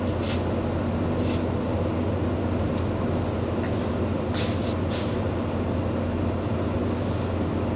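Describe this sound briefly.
Oxy-fuel brazing torch burning with a steady hiss, with faint clicks of work on the copper tubing.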